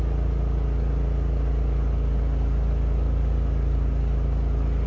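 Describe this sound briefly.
Small engine of a Mokai motorized kayak running under way.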